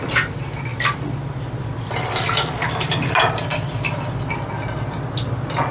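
Rinse water tipped from a bowl of grains into a metal basin. A couple of single drips come first, then about two seconds in a second and a half of splashing pouring, then scattered drips.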